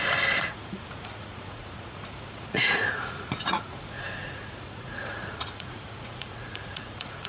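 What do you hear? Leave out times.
Hands handling modelling clay and small craft items on a cutting mat.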